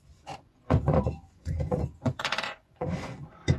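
Metallic clinks and knocks as a small gas torch head is handled and fitted onto a gas canister, with a brief hiss about two and a half seconds in.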